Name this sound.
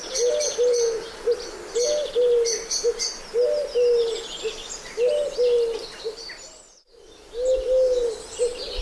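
collared dove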